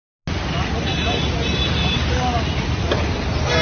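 Street traffic noise with a heavy low rumble, starting abruptly about half a second in after a silent gap, with faint voices and brief high horn toots over it.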